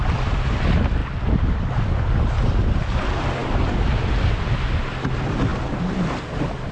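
Wind buffeting a head-mounted camera's microphone, with the rush and splash of choppy water along a small wooden proa's hull as it sails. A steady, even noise with a heavy low rumble.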